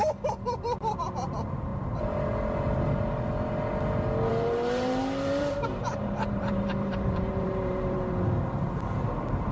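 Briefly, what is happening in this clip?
Lamborghini Gallardo V10 with an Armytrix exhaust accelerating hard through the gears. The pitch climbs and drops at each shift, and there are bursts of crackles and pops between pulls.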